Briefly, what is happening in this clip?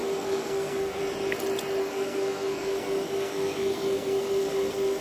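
A small engine running steadily, a constant pulsing hum that holds one pitch throughout.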